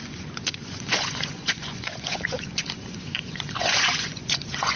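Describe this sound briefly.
Spade chopping into waterlogged mud, with muddy water sloshing and splashing.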